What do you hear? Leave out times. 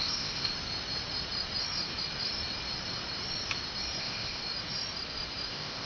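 Crickets trilling continuously in a fast pulsing chirp over a faint, steady hiss of falling rain.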